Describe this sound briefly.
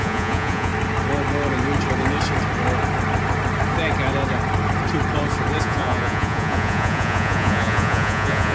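Tow truck's engine running steadily with a deep, even low hum, while voices talk in the background.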